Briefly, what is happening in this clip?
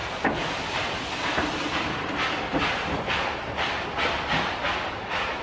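Puffing Billy's narrow-gauge NA class steam locomotive 12A hauling its carriages across and away from a timber trestle bridge. The wooden carriages roll over the rails amid steam hiss.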